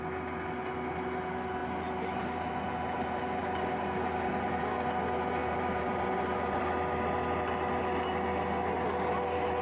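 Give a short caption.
Caterpillar 299 compact track loader running at a steady engine speed while it pushes and grades loose soil with a blade, growing steadily louder as it comes closer.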